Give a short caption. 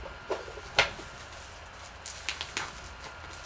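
Packaging around trading cards being unwrapped by hand: irregular crinkles, crackles and snaps.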